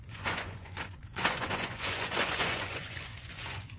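Clear plastic garment packaging crinkling and rustling irregularly as a baby dress is handled and pulled out of its bag.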